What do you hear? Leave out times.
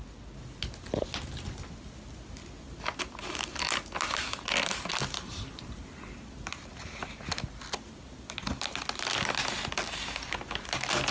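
Plastic cookie-pack wrapper crinkling as it is handled and its resealable top is peeled open, in three spells of crackly rustling and tearing.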